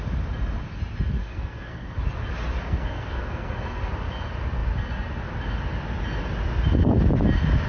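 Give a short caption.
Amtrak Pacific Surfliner passenger train, led by a Charger diesel locomotive, passing through a station without stopping.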